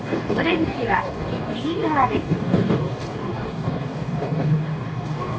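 Electric commuter train running, heard from inside the driver's cab: a steady low hum and rolling noise that swells about two and a half seconds in, under voices.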